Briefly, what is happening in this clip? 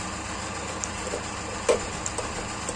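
Scattered small clicks and taps from a halogen headlight bulb being handled at a metal test box, over a steady faint hiss.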